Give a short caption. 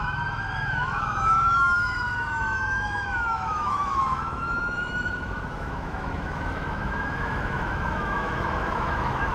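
Several emergency-vehicle sirens wailing at once, their overlapping tones rising and falling over and over.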